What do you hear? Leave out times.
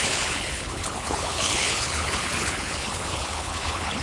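Sea water washing and lapping around people standing in the shallows, a steady hiss that swells and fades a few times, with wind rumbling on the microphone underneath.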